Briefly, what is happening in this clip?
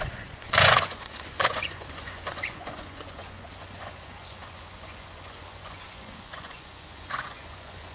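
A ridden horse moving on a sand arena: its hoofbeats.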